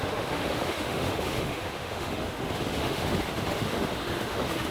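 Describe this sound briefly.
Sea waves washing in among the large stones of a rock breakwater: a steady rushing surf that swells and eases a little.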